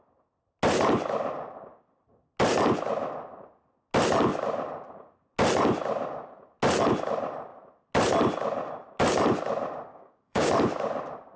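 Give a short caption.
Daniel Defense Mk18 pistol, a short-barrelled 5.56 mm AR-15, firing slowly in semi-auto.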